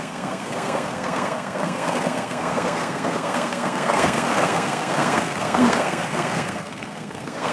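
Hollow plastic ball-pit balls rustling and clattering against one another as toddlers wade and crawl through them: a continuous shifting rattle made of many small clicks.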